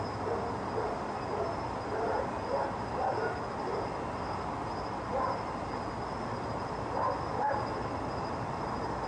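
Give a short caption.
A distant dog barking intermittently, about ten short barks spread irregularly.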